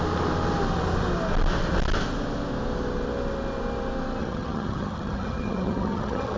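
Heuliez GX 127 city bus's diesel engine idling with a steady low drone and a few faint whining tones. A brief loud burst of noise about one and a half seconds in.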